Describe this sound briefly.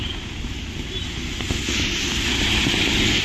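Road traffic.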